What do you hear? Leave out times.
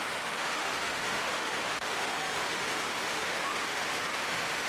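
Rain falling steadily: an even, unbroken hiss with no single drops or thunder standing out.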